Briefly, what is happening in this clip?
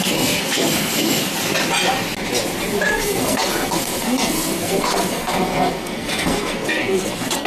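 Busy restaurant-kitchen clatter: frequent clinks and knocks of dishes, utensils and pots over a steady hiss of cooking.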